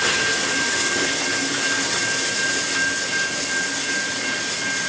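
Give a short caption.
NSW 32 class steam locomotive 3237 passing with a hauled train.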